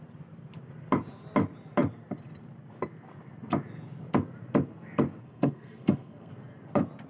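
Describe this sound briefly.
Meat cleaver chopping raw chicken on a round wooden chopping block.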